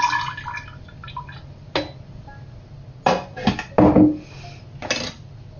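Orange juice poured from a stainless steel hand citrus juicer into a glass jar, with metal clinking against the glass. Then a few sharp clatters and knocks as the juicer and jar are set down on the counter.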